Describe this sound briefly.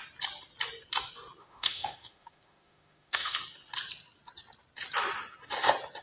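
Close-up mouth sounds of eating steamed eel by hand: wet lip smacks, sucking and chewing as the flesh is stripped from the backbone, in quick irregular clicks.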